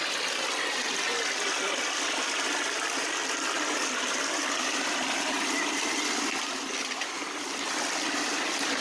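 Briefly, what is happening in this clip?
Rain-swollen, muddy creek rushing and splashing over rock ledges close to the microphone.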